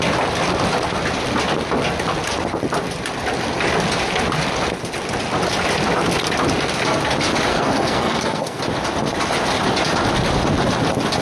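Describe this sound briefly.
Coin-sized hailstones pelting asphalt pavement and parked cars in a heavy hailstorm.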